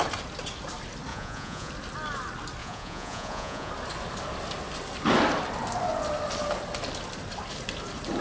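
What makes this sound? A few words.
bird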